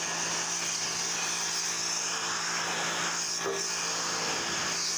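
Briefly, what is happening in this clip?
High-pressure spray lance blasting the dusty condenser coil of a Carrier rooftop air-conditioning unit: a loud, steady hiss of the jet over the even hum of the machine driving it.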